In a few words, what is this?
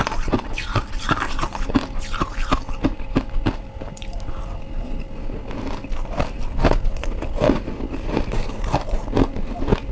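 ice chewing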